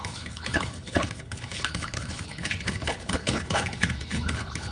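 Metal fork beating a liquid egg mixture in a plastic food container: a quick, irregular run of clicks and scrapes as the fork strikes the container's sides and bottom.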